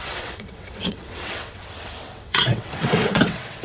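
Steel differential parts and tools being handled on a workbench: scattered metal clinks and rubbing, with one sharp knock about two and a half seconds in and a short run of smaller knocks after it.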